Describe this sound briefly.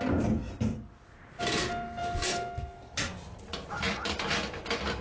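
Rummaging clatter.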